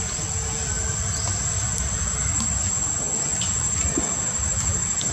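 Steady high-pitched insect drone, one unbroken shrill tone, over a low rumble, with a few faint clicks.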